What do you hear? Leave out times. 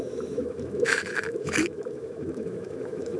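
Muffled underwater sound heard through a camera housing.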